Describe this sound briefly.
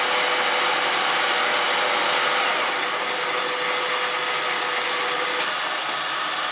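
Manual metal lathe running with a steady gear whine over a constant machine hum.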